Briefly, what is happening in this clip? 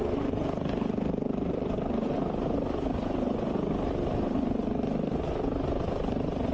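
Helicopter hovering at close range, its rotor and engine noise a loud, steady din with a slow pulsing throb.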